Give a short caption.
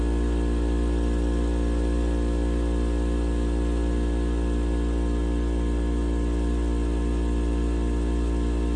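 Milling machine spindle running steadily while its cutter mills an O-ring groove into the gasket face of an aluminium single-cylinder kart engine head: a constant machine hum and whine with an even, fast pulsing underneath.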